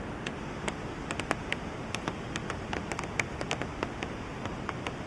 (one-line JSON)
{"title": "Unnamed Road, Bremen, Germany - Dripping water", "date": "2020-05-12 15:00:00", "description": "The water dripping onto a wooden structure.", "latitude": "53.22", "longitude": "8.50", "altitude": "17", "timezone": "Europe/Berlin"}